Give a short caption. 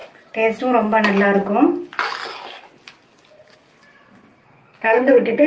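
Spoon stirring thick sambar rice in a stainless steel pressure cooker, with scraping through the rice and a couple of sharp clinks against the pot.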